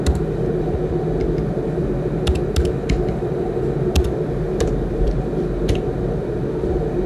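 Typing on a computer keyboard: about eight separate keystrokes spread over several seconds, with a quicker cluster about two and a half seconds in, as numbers are entered into a spreadsheet.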